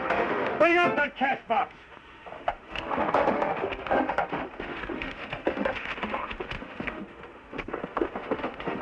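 Men's voices shouting over a loud rushing noise, with scattered knocks and bangs throughout.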